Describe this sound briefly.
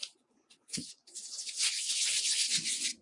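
Hands pinching and folding a piece of soft bread dough, a run of short soft ticks.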